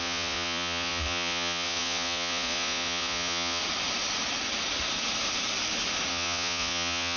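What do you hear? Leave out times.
Jet engines of a Boeing 777 freighter running steadily.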